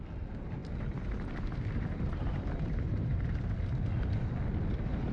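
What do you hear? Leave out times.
Heavy wind buffeting a GoPro's microphone.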